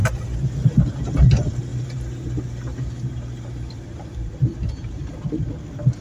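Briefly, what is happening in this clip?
Car engine running steadily, heard from inside the cabin while driving slowly along a rough dirt track, with scattered knocks and rattles over the bumps.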